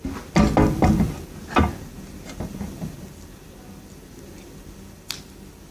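A quick cluster of knocks and clicks about half a second to one and a half seconds in, another knock near two seconds, then two fainter, sharp clicks later.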